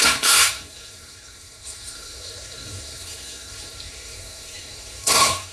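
Stainless-steel pot lid being lifted off and handled: two short noisy scrapes about half a second apart at the start, then quiet, and one more a little over four and a half seconds in.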